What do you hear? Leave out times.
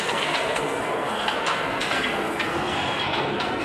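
A steel ball hot-rolling production line running: a steady machine noise with frequent irregular clanks and clicks as the steel balls travel along the chutes and into the rotating drum.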